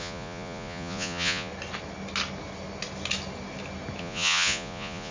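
Beyblade spinning tops clicking and clinking against each other and the tile floor as they are picked out of a pile by hand, in scattered short clicks, with a louder brief scraping noise about four and a half seconds in.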